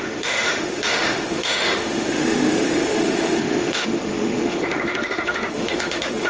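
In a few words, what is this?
hammer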